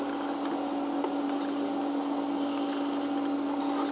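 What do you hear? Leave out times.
A steady machine hum with one strong low-pitched tone over a light hiss, and a couple of faint clicks.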